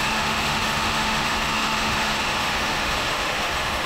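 Steady background hiss with a faint electrical hum; a low hum tone drops out shortly before the end.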